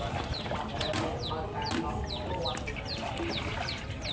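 Chickens peeping: a faint, steady run of short falling chirps, about three a second, with two light knocks early on.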